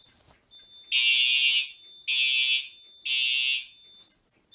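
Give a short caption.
Fire alarm horns sounding the temporal-three evacuation signal: three short blasts, a pause.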